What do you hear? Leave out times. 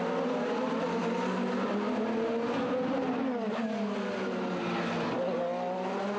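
A stream of IndyCars with 2.2-litre twin-turbo V6 engines passing close by one after another at high revs as the field gets back up to speed on a restart. Their overlapping engine notes rise and fall in pitch as each car goes by.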